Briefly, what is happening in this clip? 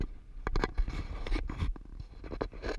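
Wind rumbling on the GoPro's microphone.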